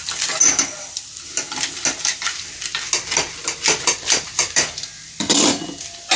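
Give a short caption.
A pizza cutter rolling and scraping through a paratha in a nonstick pan, with many small clicks and knocks of utensils against the pan.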